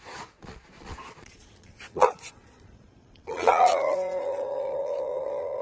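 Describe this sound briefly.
A puppy digging in wood-chip mulch, heard as a run of light scratching and rustling.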